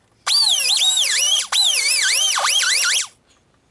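Small handheld power tool deburring the edge of a freshly hole-sawn opening in a car's firewall: a high motor whine whose pitch dips and rises again and again. It runs in two stretches with a brief stop in the middle.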